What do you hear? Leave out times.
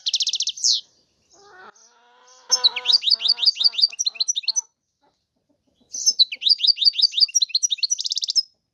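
European goldfinch singing.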